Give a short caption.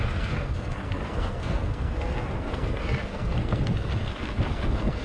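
A mountain bike ridden along a dirt trail: wind buffeting the microphone over tyre noise, with scattered clicks and rattles from the bike.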